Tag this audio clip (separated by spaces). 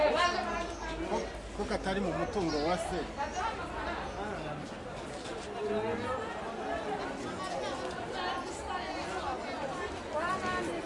city rwanda voices market ambience people field-recording